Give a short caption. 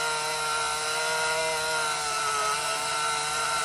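Small electric motor inside a Canon Sure Shot 35mm camera running with a steady whine, its pitch wavering slightly.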